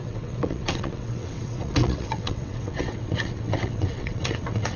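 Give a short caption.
Flathead screwdriver turning the set screws of a recessed power-bridge outlet box and plate.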